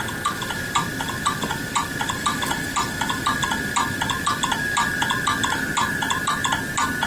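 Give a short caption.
Sparse percussive dance accompaniment.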